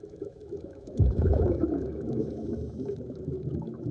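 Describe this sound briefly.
Scuba diver breathing through a regulator underwater.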